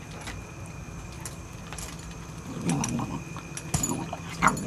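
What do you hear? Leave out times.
Boxer, Cane Corso and pit bull terrier puppies play-fighting.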